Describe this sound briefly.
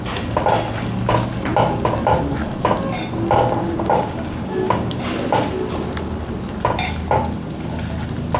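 Cutlery and dishes clinking and knocking.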